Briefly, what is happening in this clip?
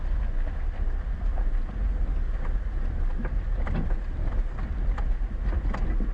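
Chevy Silverado 4x4 driving over a rough dirt road, heard from inside the cab: a steady low rumble of engine and tyres.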